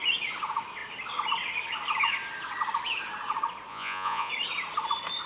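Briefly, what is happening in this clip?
Dense chorus of wild forest birds.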